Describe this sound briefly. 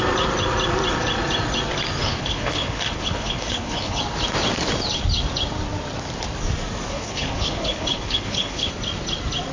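Outdoor ambience: a vehicle passes.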